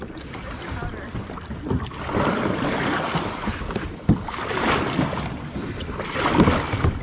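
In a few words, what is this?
kayak paddle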